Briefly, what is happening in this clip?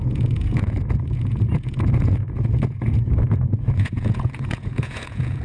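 Speedboat running fast: a steady, loud engine drone with wind rushing over the microphone.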